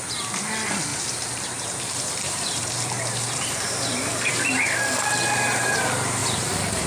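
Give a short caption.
Village outdoor ambience: scattered bird chirps and indistinct distant voices.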